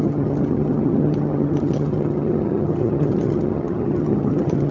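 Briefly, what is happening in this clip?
Steady engine and road noise of a truck being driven, heard from inside the cab.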